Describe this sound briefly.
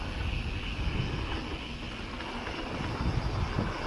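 Wind buffeting the microphone of a camera on a downhill mountain bike, mixed with the knobby tyres rolling over a dirt trail and irregular thumps as the bike rides over bumps.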